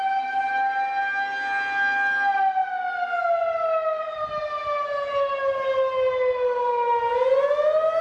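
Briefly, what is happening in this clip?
Federal Signal 2001-130 electromechanical outdoor warning siren sounding the Attack signal.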